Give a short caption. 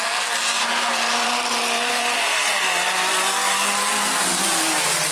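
Small hatchback autocross race cars running on a loose dirt track, engines revving up and falling back again and again as they accelerate, shift and brake through the corners.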